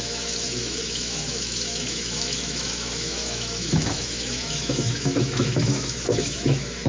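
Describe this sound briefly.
Tap water running into a stainless steel sink while raw chicken pieces are washed by hand with dish soap.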